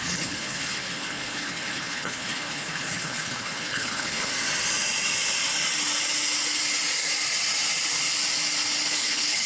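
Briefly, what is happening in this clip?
TR-1530 CNC router's spindle running with its bit engraving lines into a sheet of board.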